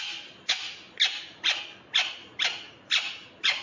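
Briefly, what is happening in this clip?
Indian ringneck parakeet screeching.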